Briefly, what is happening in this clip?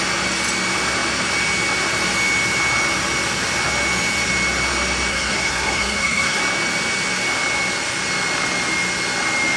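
Benchtop oscillating spindle sander running with a shop vacuum drawing dust from it: a steady rush of air with a constant high whine.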